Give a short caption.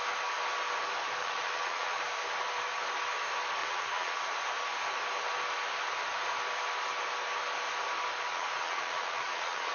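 Steady background hiss with a faint, even hum underneath. It does not change and has no clicks or other events in it.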